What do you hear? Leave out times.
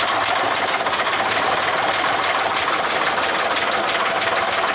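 Engine of a vintage Midland Red single-deck bus running steadily at tickover.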